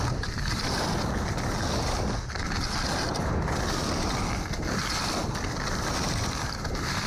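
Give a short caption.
Wind rushing over the microphone of a skier's GoPro Hero 5 at about 40–55 km/h, mixed with skis scraping and carving on the snow.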